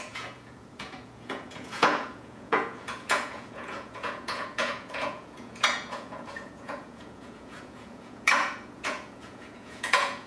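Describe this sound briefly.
Metal seat post of a Schwinn IC4 exercise bike sliding in its frame tube while the spring-loaded pop-pin adjustment knob is worked, giving irregular metallic clicks and knocks as the pin meets the post's adjustment holes.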